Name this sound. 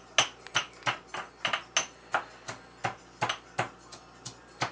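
mortar and pestle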